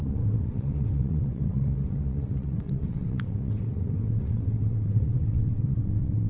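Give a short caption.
Steady low rumble with a hum, with a few faint clicks over it.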